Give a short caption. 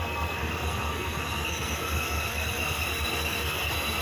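A train running along the track.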